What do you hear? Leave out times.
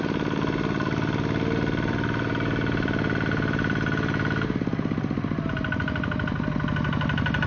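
Single-cylinder diesel engine of a two-wheel walking tractor (power tiller) running hard as it hauls a loaded trailer through mud, with a rapid chugging beat.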